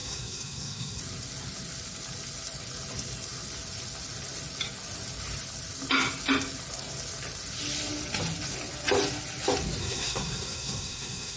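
Onion-and-spice paste (masala) frying in oil in a nonstick pan with a faint, steady sizzle. A few short knocks, twice about halfway and twice more near the end, come from the silicone spatula stirring against the pan.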